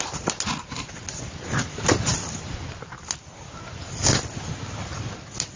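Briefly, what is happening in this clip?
Open wood fire crackling, with a dozen or so sharp pops at irregular intervals.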